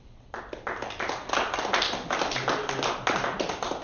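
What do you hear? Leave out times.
Small audience applauding.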